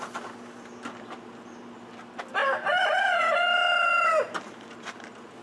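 A rooster crowing once, about two and a half seconds in: a stuttering start, then a long held call lasting nearly two seconds. A couple of sharp knocks come before and after it, one near the start and one near the end.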